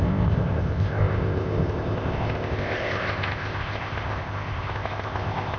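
Kamov Ka-26 coaxial-rotor helicopter running low over the airfield, its two radial piston engines and rotors making a steady drone.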